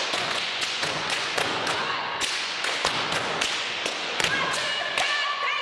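Step dance team stomping and clapping in unison, a sharp percussive beat at about three strikes a second, with voices calling out near the end.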